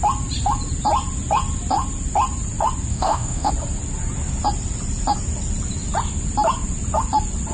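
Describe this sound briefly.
White-breasted waterhen (ruak-ruak) calling.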